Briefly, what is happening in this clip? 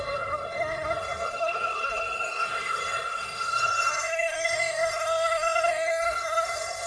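Federal Signal 2001-DC rotating outdoor warning siren sounding a test.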